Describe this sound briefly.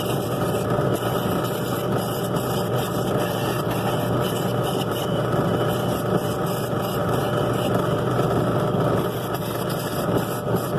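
Flex pad sander running steadily as a pine bowl is held against its abrasive disc.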